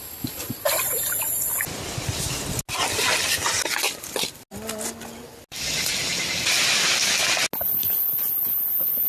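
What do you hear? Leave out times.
A string of short, abruptly cut forest clips: scattered knocks and rustles of hands working wood and food, over a trickling stream and a high insect hiss.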